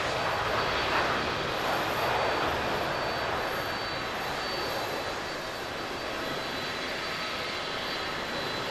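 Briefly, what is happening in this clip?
Jet engines of an Air China Airbus A330-300 at takeoff thrust.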